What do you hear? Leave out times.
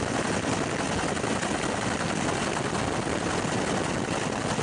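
Aircraft in flight heard from on board: a loud, steady drone with a fast, even chop, typical of a helicopter's rotor and engine.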